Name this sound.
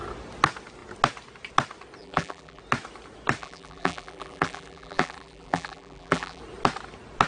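wood chopping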